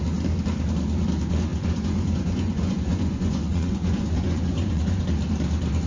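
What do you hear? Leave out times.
Dodge Dart's stroker engine idling steadily through its new straight-pipe race exhaust, super loud.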